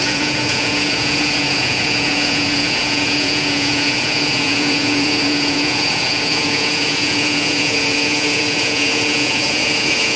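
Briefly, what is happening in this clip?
Cast stretch film production line running: a steady mechanical hum and whir from its motors and roll drives, with several steady whining tones held throughout.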